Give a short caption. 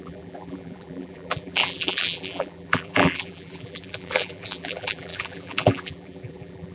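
Irregular clicks, taps and short scrapes of a small screwdriver unscrewing and handling the screws in the back case of a Dell XPS 18 tablet, over a faint steady hum.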